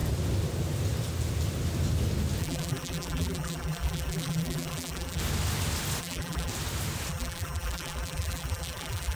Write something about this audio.
Sound effects > Natural elements and explosions
Rainstorm, Lightning & Thunder 2
Heavy rainstorm with occasional lightning bolts and thunder. Recorded in Tulsa, OK on the evening of September 20, 2025.
bolt, lightning, lightning-bolt, rain, rainstorm, storm, thunder, thunderstorm, weather